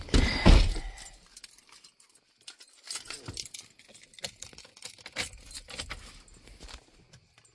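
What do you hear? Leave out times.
Keys jangling and rattling, with knocks and rustling as they are handled inside a truck cab.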